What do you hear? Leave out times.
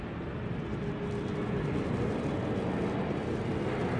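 Jet airliner's engines running as it rolls along the runway after landing, a broad roar growing louder.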